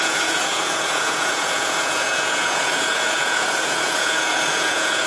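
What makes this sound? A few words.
electric motor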